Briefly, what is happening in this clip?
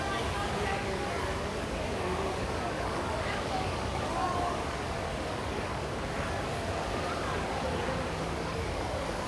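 Steady background noise of a large indoor space, with indistinct voices in the distance.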